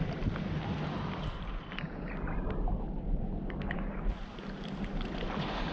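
Small waves lapping and splashing against a camera held at the water's surface, with scattered small clicks and splashes over a steady low rumble.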